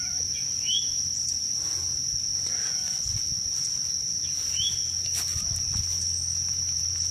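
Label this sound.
insects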